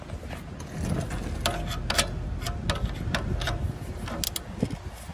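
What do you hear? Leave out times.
Hand wrench working the nut on a sway bar end link.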